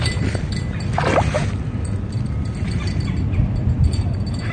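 Water sloshing and splashing at the shoreline as a hooked carp is played in close. About a second in there is a brief falling call.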